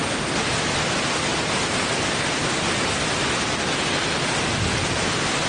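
Steady even hiss of background noise with no speech, the constant noise floor of the microphone recording. There is a faint low swell about four and a half seconds in.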